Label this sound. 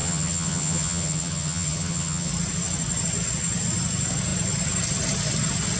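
engine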